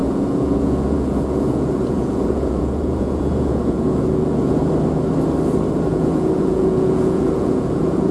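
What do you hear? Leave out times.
A vehicle's engine and road noise heard while driving at steady speed.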